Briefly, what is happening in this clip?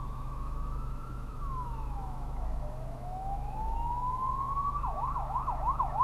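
An emergency vehicle siren wailing.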